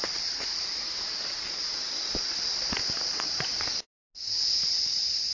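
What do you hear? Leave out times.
Steady, high-pitched chirring of crickets or other insects in rural vegetation, with scattered crackles of footsteps pushing through grass and brush.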